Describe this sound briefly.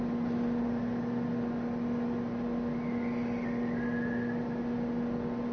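Madrid Metro train standing at the platform, its onboard equipment giving a steady electric hum.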